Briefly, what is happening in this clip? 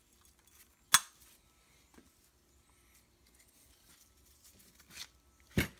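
Metal clinks and knocks from handling a Subaru EJ22T cylinder head and its valves.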